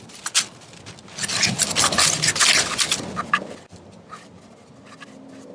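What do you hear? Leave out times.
Dry leaf litter crunching and rustling under boots in several irregular bursts.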